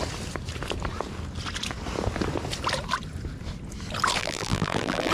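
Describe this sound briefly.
Rustling steps through dry leaves and brush at a shoreline.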